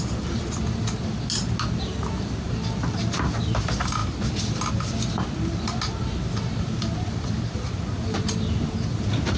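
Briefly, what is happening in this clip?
Scattered light clicks and knocks of an oil filter housing cap and a small metal pick being handled over a drain bucket while new O-rings are greased and fitted.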